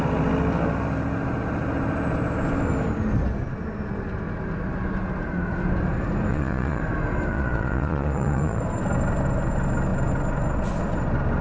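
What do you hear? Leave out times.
Detroit Diesel Series 50 8.5-litre four-cylinder diesel in a New Flyer D40LF transit bus, heard close up running under way through its Allison five-speed automatic, pulling and easing off.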